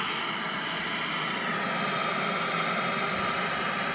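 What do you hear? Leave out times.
Loud, steady hiss of static from the 1975 Sony Trinitron KV1712's speaker.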